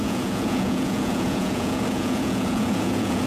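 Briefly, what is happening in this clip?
John Deere S690i combine harvester running steadily as it harvests grain maize.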